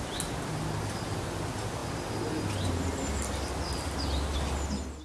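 Steady background noise with a low hum, and a few faint, short bird chirps scattered through it; the sound fades out just before the end.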